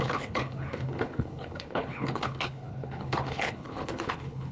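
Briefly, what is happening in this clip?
Clear plastic packaging and a cardboard box being handled as a diecast model car is unpacked.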